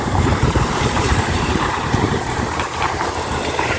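Wind buffeting the microphone of a handheld phone, an uneven low rumble.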